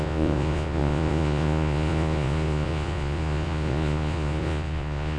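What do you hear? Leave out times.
Off-road vehicle engine running under way across sand, its pitch rising and falling with the throttle.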